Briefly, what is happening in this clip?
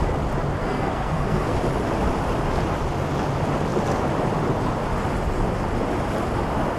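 Motorboat engine droning.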